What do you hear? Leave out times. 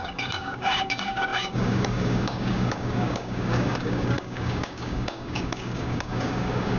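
Hands slapping and patting naan dough on a steel counter, a series of sharp slaps at irregular intervals.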